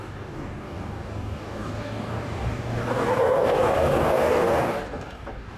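Toyota Hilux on a rock climb with only the rear diff locker engaged: a steady low engine note, swelling for about two seconds past the middle as it pulls against the rock step and scrabbles, then easing off as it fails to climb.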